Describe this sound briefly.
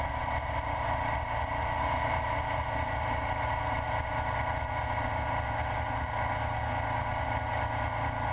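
Ural sidecar motorcycle's flat-twin engine running steadily at cruising speed, with wind noise.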